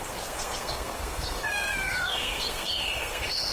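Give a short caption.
Birdsong over steady background noise: repeated short falling chirps, a few sliding whistles and bursts of rapid trills.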